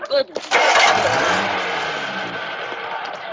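A car engine starting about half a second in, its revs rising and then falling back as it settles to running.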